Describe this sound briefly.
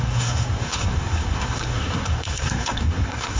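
Small plastic clicks and paper rustling as a tire-pressure-monitoring sensor is handled and opened by hand for a battery change.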